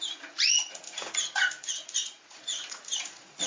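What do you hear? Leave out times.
Domestic canaries in an aviary chirping with many short, high call notes, with the flutter of wingbeats as they move about.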